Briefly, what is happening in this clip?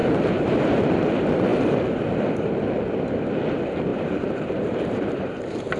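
Mountain bike tyres rolling fast over loose desert dirt and gravel, with wind rushing over the microphone and a few sharp rattling clicks from the bike.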